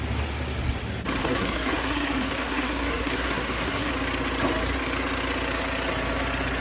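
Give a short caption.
Truck engine running steadily, powering the hydraulic pump of a truck-mounted grab crane.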